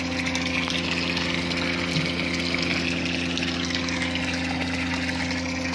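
Steady electric hum of the tank's aeration equipment with water bubbling and fizzing at the surface, as air is pumped continuously through the biofloc tank.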